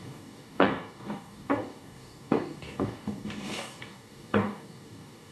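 Oak strips knocking on an oak board as they are set down and shifted: several sharp wooden clacks, the loudest about half a second in. Around the middle a tape measure's blade is pulled out with a short rasp.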